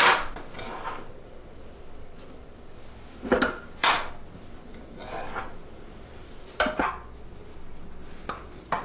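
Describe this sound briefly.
Metal bench scraper chopping cold butter cubes into flour.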